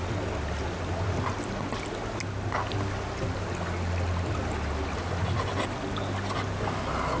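Chef's knife trimming fat from raw chicken thighs on a wooden cutting board, with a few light sharp taps of the blade against the board, over a steady rushing background noise and a low hum.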